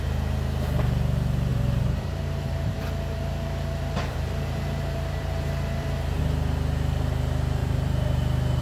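Kanga mini loader's engine running under varying load as it works the dirt. Its note steps up twice, about half a second in and again past the halfway point, with a few faint clicks.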